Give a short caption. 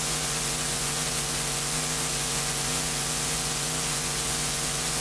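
Steady electrical mains hum: an unchanging buzz made of several steady tones, the lowest strongest, over faint hiss.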